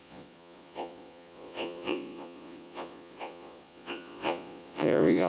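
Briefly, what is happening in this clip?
Scattered light clicks and taps of steel piano wire against a tuning pin as a new string end is fed into the pin's hole on a console piano.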